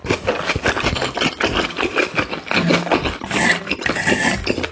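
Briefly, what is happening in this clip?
Close-miked eating of cold spicy bibim noodles: rapid wet chewing and mouth smacking, with a few louder slurps of noodles.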